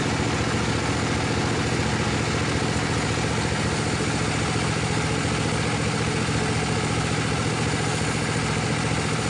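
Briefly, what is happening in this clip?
Large band sawmill running steadily, its band blade sawing lengthwise through a big log. The machine noise is loud and unchanging throughout.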